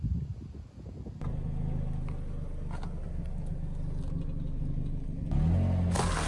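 Car engine running with a steady low hum as the car creeps forward on asphalt. About six seconds in, a tyre starts crushing a stack of plastic-wrapped crackers, a dense crackling crunch over the engine.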